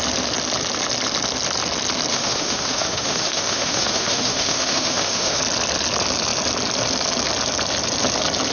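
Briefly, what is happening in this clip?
Pot of pork caldereta stew bubbling as it simmers.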